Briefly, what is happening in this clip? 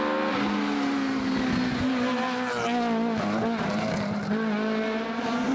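Mk1 Volkswagen Golf hill-climb race car at full throttle, its engine revving high and running through the gears with quick shifts.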